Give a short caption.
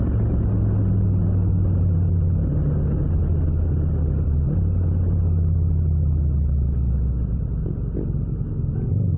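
Yamaha MT-07's 689 cc parallel-twin engine running at town speed, heard from the rider's seat.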